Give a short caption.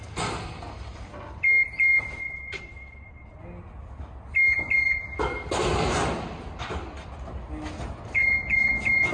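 Cordless screw gun driving self-drilling screws into steel wall panels.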